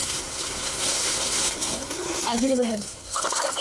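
A large plastic bag rustling and crinkling as it is handled, for about the first two and a half seconds. After that come short bursts of a wavering, high-pitched voice.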